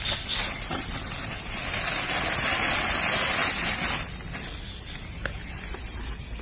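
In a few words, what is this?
plastic bag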